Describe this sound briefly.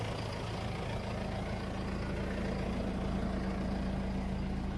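2013 John Deere 5100R tractor's diesel engine idling steadily.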